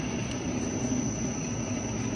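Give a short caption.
Metal lathe running while its cutting tool cuts a screw thread into a steel bar: steady machine noise with a thin, high, steady whine.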